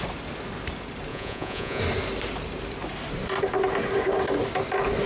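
Light clicks and taps of small steel parts being handled at a bench vise, bunched together a little over halfway through.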